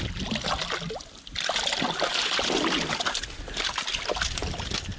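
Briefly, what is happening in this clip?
A hooked fish splashing and thrashing in shallow water against a rocky bank as it is landed, with water sloshing and many sharp clicks and knocks. A low rumble sits under it all.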